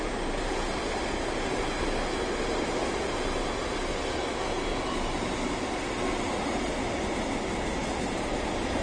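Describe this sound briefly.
Intermodal freight train's container wagons rolling past, a steady loud rumble of steel wheels on the rails.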